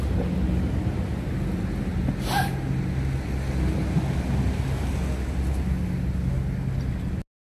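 Wind rumbling on the microphone by the sea, a steady low noise, with a brief hiss about two seconds in. The sound cuts off suddenly near the end.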